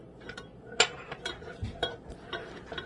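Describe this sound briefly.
A spatula stirring oats in a pot, with repeated light clicks, knocks and scrapes against the pan.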